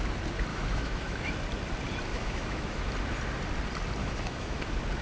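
Water sloshing and splashing steadily around the legs and bodies of horses wading through shallow sea water, with a constant low rumble.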